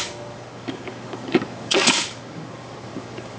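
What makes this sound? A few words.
nail gun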